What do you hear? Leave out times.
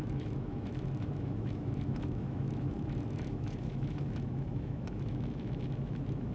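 A car driving at steady speed, heard from inside the cabin: an even low hum of engine and tyres on the road, with no change in pace.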